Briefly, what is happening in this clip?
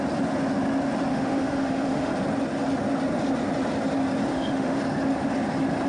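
Tractor-drawn New Holland haybine mower-conditioner running while cutting hay: a loud, steady mechanical drone with a constant hum.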